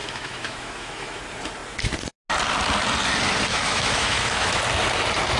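HO-scale model of steam locomotive ET&WNC No. 12 running close past on the track: a steady mechanical running noise with many small clicks of wheels on rail. Before it, about one and a half seconds in, there are a couple of knocks and a sudden cut, after which the sound is much louder.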